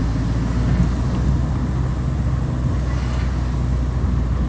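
Steady low hum of engine and tyre noise heard from inside a car's cabin while driving in city traffic.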